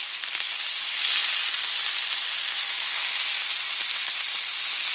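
Kangaroo loin searing in hot ghee in a frying pan: a steady, high sizzle.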